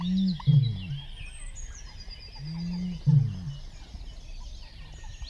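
Male Eurasian bittern booming: deep, low-pitched, foghorn-like booms in two short bursts about three seconds apart, the male's call to see off rival males and attract a mate. Small songbirds sing high above it throughout.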